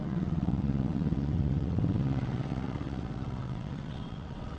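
Motorcycle engine running close by, its low, fast pulse swelling over the first two seconds and then easing off.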